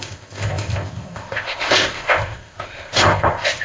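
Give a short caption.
Bundles of old electrical cable and earth wires being pulled and untwisted by gloved hands in a crowded switch box: irregular rustling with sudden knocks and clatter.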